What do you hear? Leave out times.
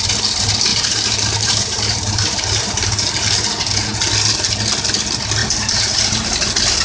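Self-loading concrete mixer running, its engine noise mixed with a loud hiss.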